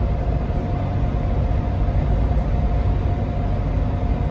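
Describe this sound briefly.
Cabin noise of a 1999 Jeep Cherokee XJ with its 4.0-litre straight-six, driving at steady road speed: an even low engine and tyre rumble with a thin steady whine above it.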